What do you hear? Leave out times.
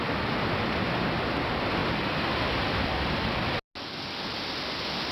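Sea water surging and churning over rocks in a steady rush of surf.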